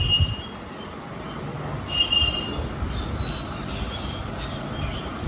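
Alexandrine parakeet giving soft, short chirps and squeaks, with two brief whistled notes, one right at the start and one a little past one and a half seconds in.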